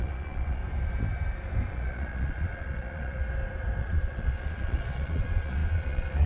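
Distant FX-61 Phantom flying wing in flight, its electric motor and propeller whining steadily with a rumble of wind on the microphone. The whine shifts in pitch about one and a half seconds in and cuts off abruptly near the end.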